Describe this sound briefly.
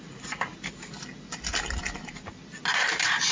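Clear plastic blister packaging rustling and crackling in the hands as a pack of 1:64 scale alloy model wheels is opened, with scattered light clicks and ticks.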